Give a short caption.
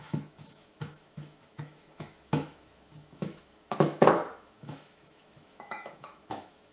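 Irregular soft knocks and taps of hands pressing and patting a lump of dough flat on a floured silicone mat over a wooden worktop.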